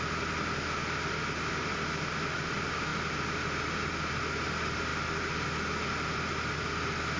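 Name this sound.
aircraft engine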